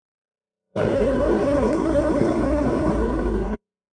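Vespa scooter's small engine running steadily as the scooter pulls away. The sound starts abruptly about a second in and cuts off abruptly near the end.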